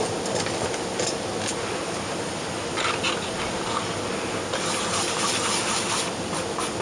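A paintbrush stirring powdered milk paint and water in a foam bowl: a few light taps as the bowl is handled, then near the end a quick, scratchy run of brush strokes, several a second.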